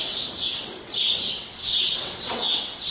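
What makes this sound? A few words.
birds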